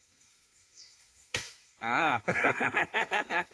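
A single sharp crack a little before halfway, followed at once by a man's loud cry of "Ah!" and then a run of quick, short voice sounds.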